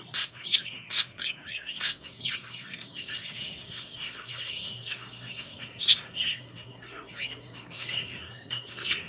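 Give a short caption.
Budgerigars chirping and warbling, a running chatter of short, sharp chirps.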